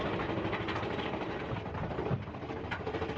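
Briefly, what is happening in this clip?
Big Thunder Mountain Railroad mine-train roller coaster cars running along the track at speed, a steady rattle and rumble.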